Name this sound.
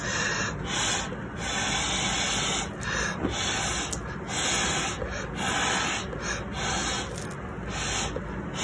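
blowing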